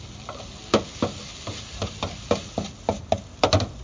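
Stir-frying noodles in a wok: a metal spatula strikes and scrapes the pan about a dozen times in quick, irregular strokes, over a steady sizzle.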